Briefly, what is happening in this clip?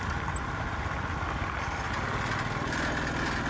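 Small motorbike engine running while riding, with wind rushing over the microphone.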